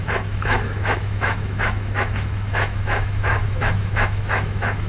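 Pastel pencil scratching on pastel paper in quick back-and-forth shading strokes, about three a second, over a steady low hum.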